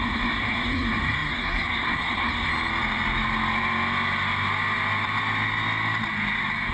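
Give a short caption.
Sportsman-class stock car's engine heard from inside the cockpit at racing speed, loud and continuous. The engine note sinks and climbs again a couple of times as the driver lifts through the turns and gets back on the throttle down the straights.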